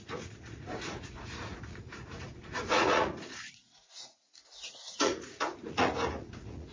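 Metal bracket and panel parts inside a Cooler Master HAF 700 EVO PC case scraping and rubbing under a gloved hand as a part is lined back up into its slot, with a louder scrape about two and a half seconds in and a sharp knock about five seconds in.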